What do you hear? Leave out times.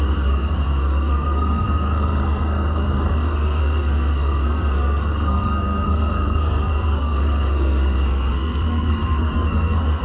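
Vintage modified race car's V8 engine running loud and steady, with small slow rises and dips in pitch.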